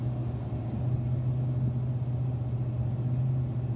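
Steady engine and road noise heard from inside a vehicle's cabin while driving on the highway, with a strong, even low hum.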